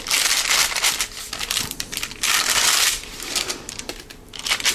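Parchment paper on a baking sheet crinkling and rustling as a fork presses crisscross marks into balls of peanut butter cookie dough, in several separate rustles.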